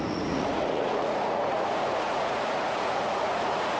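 Grumman A-6 Intruder's twin turbojet engines running loudly as it lands on a carrier deck: a steady jet rush, with a high whine that fades out in the first half-second.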